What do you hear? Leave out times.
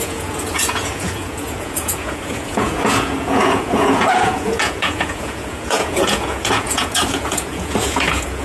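Metal pots and utensils clattering and clinking.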